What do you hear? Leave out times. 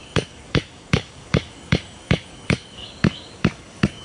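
Hammer driving a wooden stake into the ground to anchor a snare.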